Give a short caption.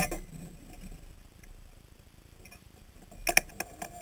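Water slapping and splashing against a Sunfish sailboat's hull under way, with wind rumbling on the camera mounted to the boat. Sharp knocks and splashes come at irregular intervals.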